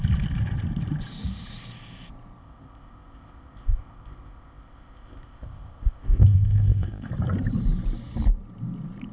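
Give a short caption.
Scuba diver breathing through a regulator underwater.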